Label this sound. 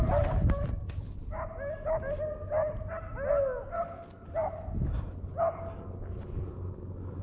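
beagle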